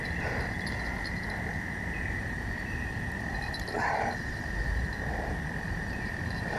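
Frogs calling: one steady high trill with a few short, lower croaks, the loudest about three and a half seconds in.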